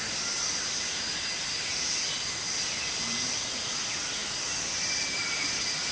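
Outdoor insect chorus, a high buzz that swells and fades, over a steady hiss.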